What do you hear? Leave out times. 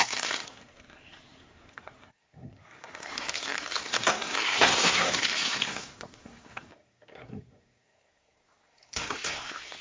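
A car tyre rolling slowly over filled balloons and small packets on asphalt, crushing them with crackling and bursting noises.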